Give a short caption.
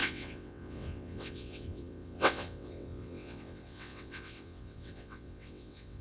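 Dry sticks cracking as they are broken up for kindling.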